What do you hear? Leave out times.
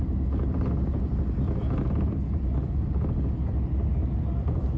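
Steady low rumble of a moving road vehicle: engine and road noise.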